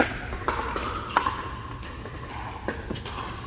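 Pickleball rally: plastic ball struck back and forth with paddles, a run of sharp hollow pops under a second apart, the loudest about a second in, over the murmur of a large indoor hall.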